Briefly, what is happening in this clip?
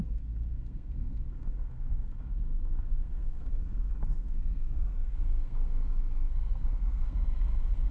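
A vehicle driving slowly on a gravel road.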